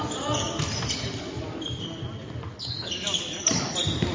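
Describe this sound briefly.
Indoor volleyball rally: sharp slaps of the ball off players' hands and arms, high squeaks of shoes on the wooden court, and players calling out, all echoing in the hall.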